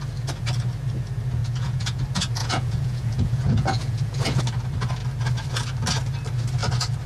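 Scattered clicks, taps and light knocks of hands handling the opened KORAD KKG305D power supply's metal chassis and parts, the loudest knock about three and a half seconds in, over a steady low hum.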